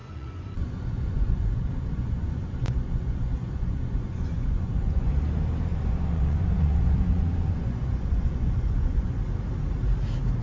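Low, steady rumble of a car driving on a road, heard from inside the cabin; it gets louder about half a second in.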